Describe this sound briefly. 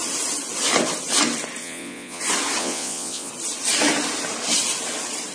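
A spatula scraping and stirring a thick halwa mixture in a metal kadhai, with a sizzle from the hot ghee, as sugar and milk are worked into the fried chana dal paste.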